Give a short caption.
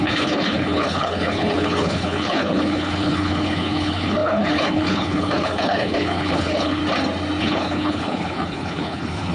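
Hitachi hydraulic excavator's diesel engine running steadily under digging load, with scattered knocks and clatter as the bucket scrapes into the soil bank and loosens clods and stones.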